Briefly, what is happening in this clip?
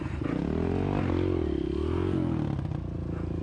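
Kawasaki KLX dirt bike's single-cylinder four-stroke engine running under throttle, heard from on the bike.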